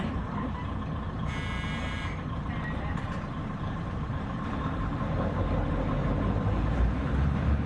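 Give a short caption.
Old diesel railcar heard from inside the passenger cabin.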